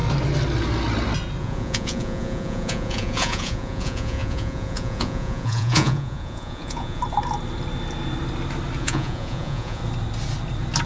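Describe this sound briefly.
A Jeep driving.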